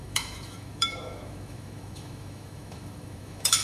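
Two light ringing clinks of a small ceramic bowl, about half a second apart, as gremolata is sprinkled from it, then a quick clatter near the end as the bowl is set down, over a low steady hum.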